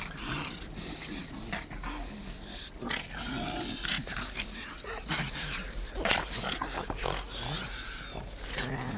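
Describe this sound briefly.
Several pugs play-fighting, with short, irregular play growls and other dog noises coming one after another.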